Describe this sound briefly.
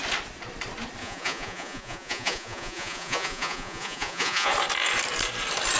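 Sheets of paper rustling as they are handed out across desks, among scattered small clicks and clatter.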